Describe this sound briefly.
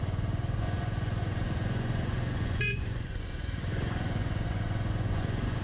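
A vehicle's engine running steadily while driving on the road, its pitch rising and falling with speed.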